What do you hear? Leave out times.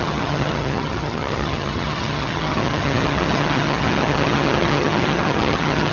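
Sea swell surging and breaking against shoreline rocks, a steady wash of surf that grows gradually louder.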